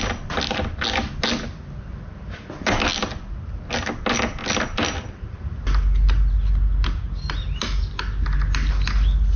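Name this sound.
ratchet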